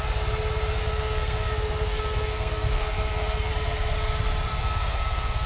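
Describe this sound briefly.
Steady hum of an idling vehicle engine together with the amplifier rack's cooling blower fans, with a low rumble and a constant whine.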